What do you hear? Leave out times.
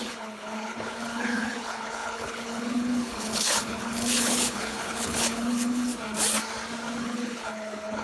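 Heavy breathing through a firefighter's face mask during a stair climb.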